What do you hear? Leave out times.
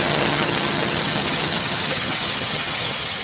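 Automatic air release valve venting compressed air in a steady, even hiss.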